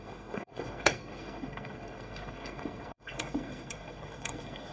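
A sharp clack about a second in, then a metal whisk ticking against a stainless steel saucepan as cream is poured in and whisked.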